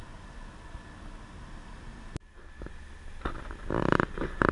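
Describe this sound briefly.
Steady road rumble of a vehicle driving.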